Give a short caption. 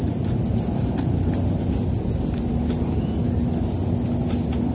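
Crickets trilling in a steady, fast-pulsing chorus.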